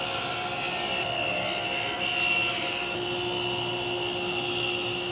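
Table saw running, its single blade cutting a rabbet into a solid walnut board: a steady motor whine with the hiss of the cut, a little louder about halfway through.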